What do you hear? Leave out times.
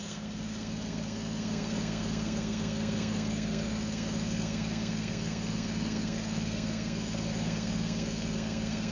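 Large circular sawmill blade finishing a cut through a cant.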